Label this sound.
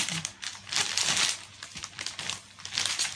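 plastic bag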